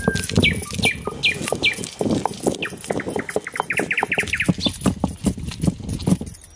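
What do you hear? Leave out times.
Hand-turned stone grinder, a cylindrical stone pestle worked in a stone basin, grinding wet green masala with a dense run of irregular scraping and clicking strokes. Small birds chirp repeatedly in short falling notes over it.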